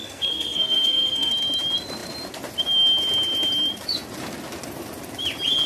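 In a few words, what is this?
whistling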